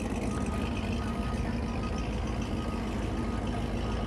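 Boat engine idling steadily, a continuous low rumble just after being started.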